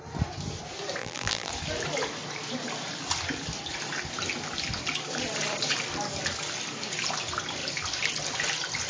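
A hand mixing water into flour in a stainless steel bowl: steady wet stirring and splashing with many small clicks, after a louder burst right at the start.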